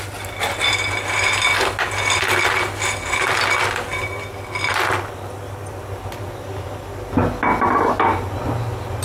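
Utensils clinking and scraping against a steel pan as dry soya chunks are tipped into boiling water and stirred. The clatter comes in scattered bursts, pauses, then returns in a short cluster near the end.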